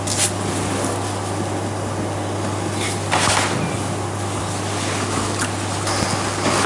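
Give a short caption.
A wide paintbrush working paint onto a plastered wall: a few soft strokes and light knocks, over a steady low hum.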